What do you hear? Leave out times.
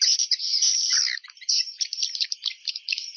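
Swiftlet call recording, the kind played to lure swiftlets into a nesting house: dense, rapid high twittering chirps from many birds.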